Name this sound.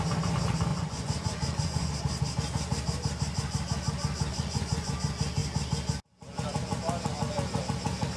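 engine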